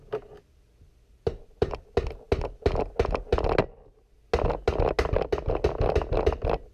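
Rubber mallet striking the cylinder of a 1985 Kawasaki KX125 two-stroke engine in two quick runs of dull blows, about three or four a second with a short pause between. The blows are meant to break loose a cylinder held on by corroded bolts.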